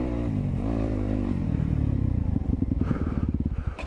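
Yamaha YZ250FX dirt bike's four-stroke single-cylinder engine running with a brief rev about a second in. It then drops to a slow idle with separately audible firing beats, and stops near the end.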